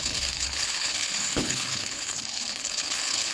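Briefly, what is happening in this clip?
Fireworks display: aerial shells bursting overhead with sharp bangs at irregular intervals, about nine in all, over a steady background hiss.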